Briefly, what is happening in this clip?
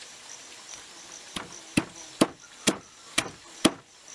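A knife chopping on a wooden block.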